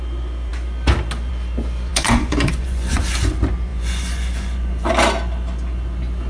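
A sharp knock, then a cluster of clicks and knocks, followed by two short rustling bursts, over a steady low hum.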